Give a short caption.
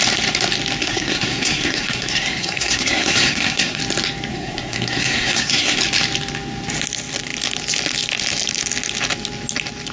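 Crinkly fabric cat tunnel rustling and crinkling as a cat scrambles and turns around inside it, on and off.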